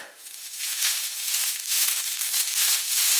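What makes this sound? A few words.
plastic bag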